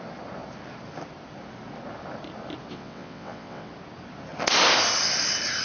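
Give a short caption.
Oxy-acetylene welding torch burning quietly, with faint crackles, as pure cast iron rod is melted into a cast iron intake manifold.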